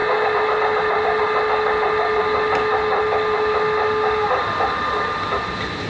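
Class 33 diesel engine sound from a DCC sound decoder in an O gauge Lima model locomotive, going through its shutdown sequence: the engine beat slows and fades out. A steady hum, the triple pump being switched off, cuts off about four and a half seconds in.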